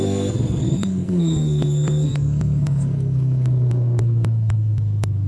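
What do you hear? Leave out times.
Turbocharged 2.0 four-cylinder engine of a VW Golf Mk4 pulling at full throttle.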